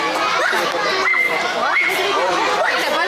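Several people talking over one another, children's voices among them, with a few short high-pitched calls.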